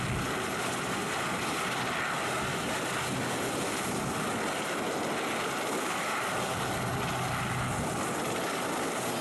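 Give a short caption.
Westland Sea King Mk5 helicopter running on the ground with rotors turning: the steady whine of its twin Rolls-Royce Gnome turboshaft engines over the throb of the main rotor, while it taxis.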